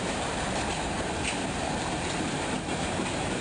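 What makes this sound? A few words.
freight train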